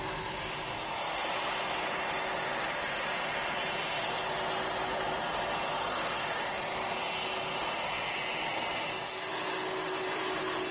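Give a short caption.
Boeing 747-400's four General Electric CF6 turbofans running at taxi power as the jumbo jet taxis toward the microphone: a steady jet rush with a high whine and a lower hum held throughout.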